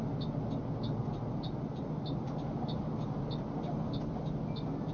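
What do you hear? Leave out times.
Steady engine and road noise heard inside the cabin of a three-axle coach running at speed.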